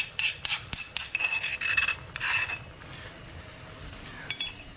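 Metal spoon scraping garlic paste out of a stone mortar in quick, repeated rasping strokes that stop about three seconds in. Butter sizzles faintly in the wok afterwards.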